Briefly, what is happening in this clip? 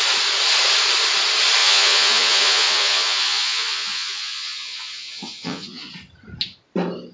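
Water squirted from a squeeze bottle onto a hot steel flat-top griddle, hissing loudly into steam as it quick-cools the cooking surface.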